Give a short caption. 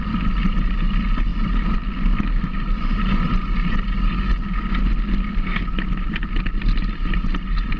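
A vehicle's engine running steadily under load, heard from on board with heavy wind rumble on the microphone.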